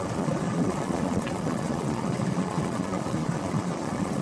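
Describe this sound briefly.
A steady motor hum runs throughout, with a few sharp clicks.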